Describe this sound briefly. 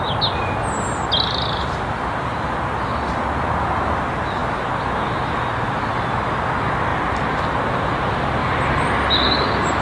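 Birds chirping a few short, high calls over a steady outdoor background hum.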